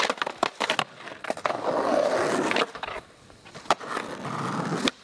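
Skateboard wheels rolling on rough concrete, broken by several sharp clacks of the board hitting the ground. The rolling drops away for a moment about three seconds in, then starts again.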